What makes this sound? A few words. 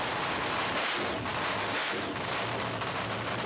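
drag racing engine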